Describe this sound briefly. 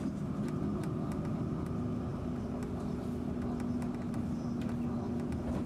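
Steady engine drone and road rumble heard from inside a moving city bus, with a low hum that holds an even pitch.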